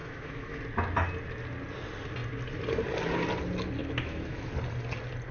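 Boiled black chickpeas sizzling in freshly added oil in an aluminium pot while a wooden spoon stirs them, the start of frying them down. A few knocks of the spoon against the pot sound about a second in and near the end.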